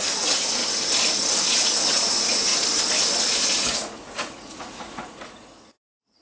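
Kitchen tap running hard, water splashing into the sink, stopping about three and a half seconds in.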